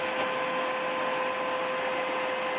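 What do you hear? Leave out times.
Electric notch-cutting machine for timber beams running, its motor-driven cutter drum milling a cup notch into a profiled wooden beam.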